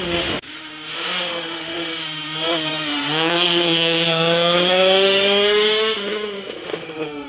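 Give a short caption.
Honda Civic rally car engine revving hard, its pitch climbing.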